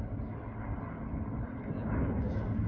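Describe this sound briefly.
Military aircraft flying overhead: an F-35A Lightning II jet in formation with three propeller warbirds, heard as a loud, steady engine drone with a low hum.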